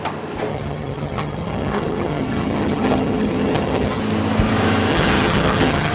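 Yamaha 150 four-stroke outboard driving a small aluminium boat under way, growing steadily louder as it speeds up, with water rushing past and short knocks of the hull on the chop.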